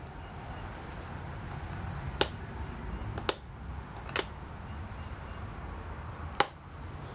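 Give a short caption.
Pressure flaking a Texas tab chert blade with a copper-tipped flaker.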